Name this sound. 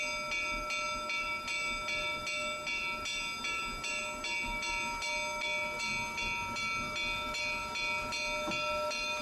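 locomotive bell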